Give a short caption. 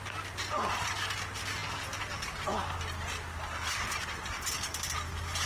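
Two wrestlers grappling on a trampoline: a few faint, short grunts or voice sounds and scattered light knocks from the trampoline, over a steady low hum.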